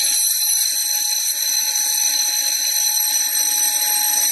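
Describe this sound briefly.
An old double-wheel bench grinder with 125 mm stones runs with a steady hum.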